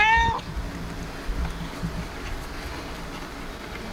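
Himalayan cat giving one short meow, rising in pitch, lasting about half a second.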